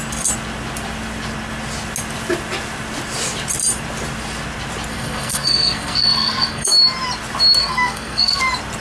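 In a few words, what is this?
dog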